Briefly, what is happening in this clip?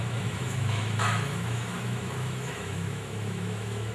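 A low, steady rumble, like a motor vehicle engine running nearby.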